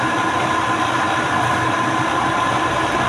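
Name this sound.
machine hum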